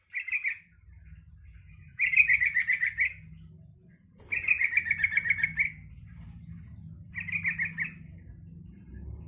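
Caged yellow-vented bulbul (trucukan) singing: short bursts of fast, bubbly chattering notes, each lasting about a second, repeated every couple of seconds. A faint low hum runs underneath.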